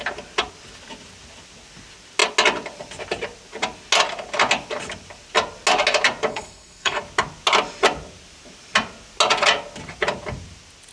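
Small open-end wrench clicking and scraping on a bolt-head screw as it is tightened down against the dryer's sheet-metal duct, in irregular bursts of sharp metallic ticks.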